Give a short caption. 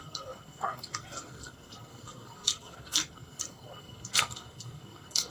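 Close-miked eating sounds of fried chicken and rice eaten by hand: irregular sharp mouth clicks and wet smacks over soft chewing.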